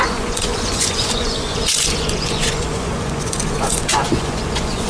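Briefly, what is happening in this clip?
Honeybees buzzing steadily around their hives, with scattered sharp clicks of pruning shears snipping grape bunches from the vine.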